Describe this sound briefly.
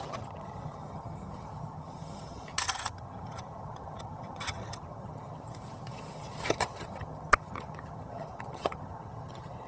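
Screws and drill bits clinking and plastic parts-organizer and bit-case lids clicking while a cordless drill is fitted with a bit: a string of scattered sharp clicks and clatters, irregularly spaced.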